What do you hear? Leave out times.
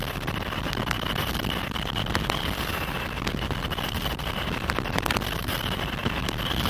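Road and wind noise inside a car driving along a highway, with wind rushing past the open side window.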